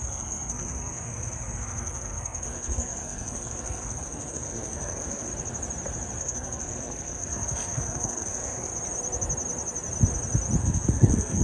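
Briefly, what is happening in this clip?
Insects trilling steadily in one continuous high-pitched trill.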